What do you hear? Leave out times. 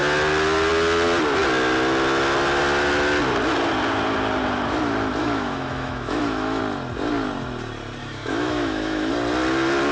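Honda C70 with a racing-tuned, bored-up 120cc four-stroke single-cylinder engine, ridden hard and very loud.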